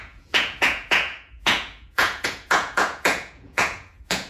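Hand claps tapping out short rhythm patterns, about a dozen sharp claps in uneven groups, in a four-beat rhythm call-and-response exercise.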